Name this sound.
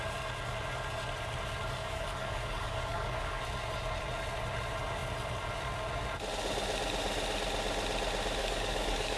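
belt sander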